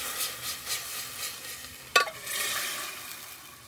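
Tomato sauce sizzling and crackling as it pours into a hot, preheated stainless steel saucepan, the hiss fading away over a few seconds. About two seconds in comes a single sharp clink, the glass jar knocking the pan.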